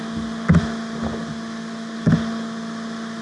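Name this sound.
keyboard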